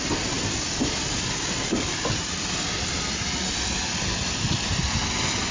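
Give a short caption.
GWR Manor class 4-6-0 steam locomotive No. 7822 Foxcote Manor passing slowly over curved pointwork.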